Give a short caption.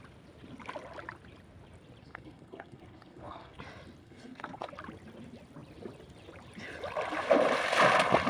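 Pond water splashing as a bamboo fish trap is plunged and worked through it by a wading man.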